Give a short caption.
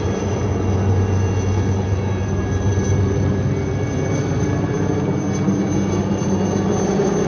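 Light turbine helicopter flying overhead, with a steady low rotor drone and a high turbine whine.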